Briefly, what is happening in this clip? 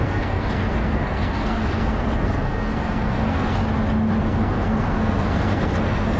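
Container semi-truck driving at road speed: a steady diesel engine hum under continuous tyre and road noise.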